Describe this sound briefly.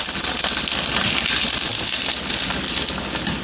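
Mushroom-stuffed fried tofu sizzling in a little oil in a frying pan, shallow-fried to crisp its outside. The crackle runs steadily throughout.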